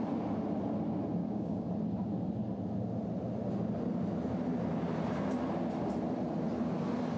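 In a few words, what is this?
tyres on grating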